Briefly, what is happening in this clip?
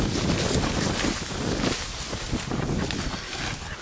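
Wind buffeting the camera microphone.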